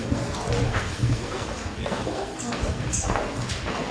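Irregular footsteps and light knocks on a wooden floor, over faint murmured conversation.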